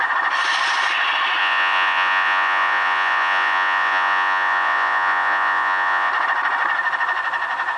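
DCC sound decoder in a Heljan Class 16 model diesel locomotive, playing a Class 15 diesel engine sound file through a small bass-enhanced speaker, idling steadily with the loco at a stand. A short hiss cuts in about half a second in.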